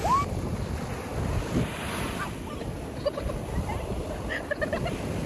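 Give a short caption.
Surf breaking and washing up the beach, with heavy wind noise buffeting the microphone.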